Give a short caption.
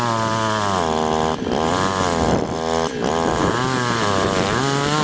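Small petrol chainsaw revved up and down over and over.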